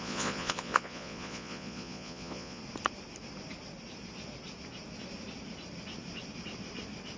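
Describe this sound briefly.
Steady chorus of chirping insects.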